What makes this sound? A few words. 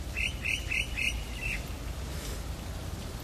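bird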